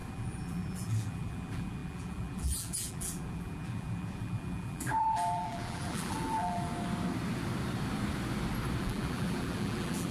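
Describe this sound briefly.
MTR M-Train pulling into a platform and stopping, with steady whining tones from its running gear.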